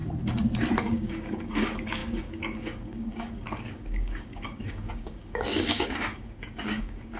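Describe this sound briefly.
A person chewing Very Berry Cheerios in milk: a faint, continuous run of small crisp crunches, with a few louder crunches along the way.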